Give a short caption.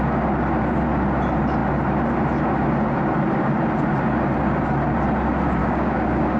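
Steady jet engine and airflow drone of a Boeing 757-300 airliner, heard from inside the passenger cabin.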